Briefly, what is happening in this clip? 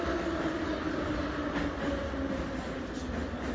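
Metro train running through a tunnel.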